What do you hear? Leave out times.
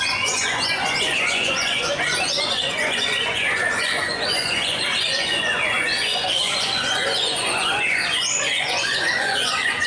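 White-rumped shama (murai batu) singing, a loud, dense, unbroken stream of rapid whistles, glides and harsh chattering notes, with other caged contest songbirds singing at the same time.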